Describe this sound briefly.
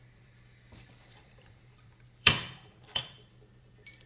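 Lock picks and a Mauer euro-profile lock cylinder being worked and handled in a steel vise: irregular small metallic clicks and rattles.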